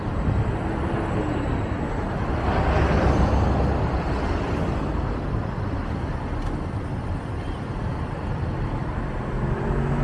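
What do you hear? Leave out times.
Steady road and traffic noise while driving through city streets, with other vehicles passing.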